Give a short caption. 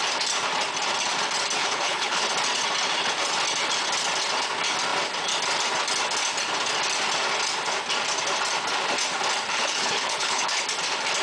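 Miniature drilling rig's electric drill motor running under load as its bit drills into a rock sample with water flushing the hole. A loud, steady grinding whir, full of fine rapid ticks, with no change in pace.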